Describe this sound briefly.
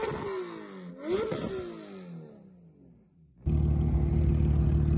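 Porsche 992 GT3's 4.0-litre flat-six through a SOUL competition race exhaust. It gives a few quick throttle blips.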